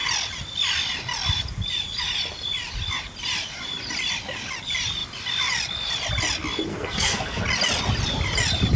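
Birds calling in a busy, steady chatter of short chirps, squeaks and repeated whistled notes, with a low rumble rising about six and a half seconds in.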